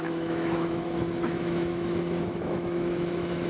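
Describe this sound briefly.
Honda CBR600RR's inline-four engine running at a steady cruising speed, with wind noise.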